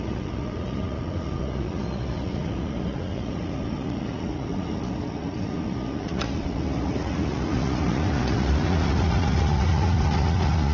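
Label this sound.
engine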